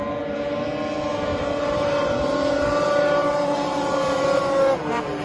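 Watercross snowmobiles racing across open water, their engines held at a high, steady whine. The pitch drops sharply about five seconds in.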